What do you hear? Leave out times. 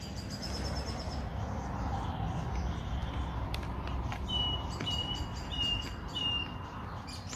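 Songbirds singing and calling.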